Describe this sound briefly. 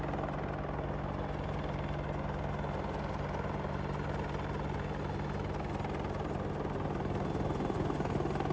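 Boeing AH-64 Apache attack helicopter at close range, its rotor and twin turboshaft engines running steadily as it hovers low.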